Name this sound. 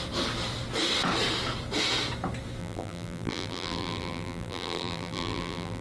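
breathing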